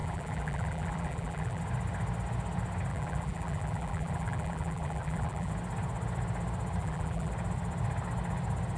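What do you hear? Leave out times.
Combine harvesters running while harvesting canola: a steady engine and threshing drone.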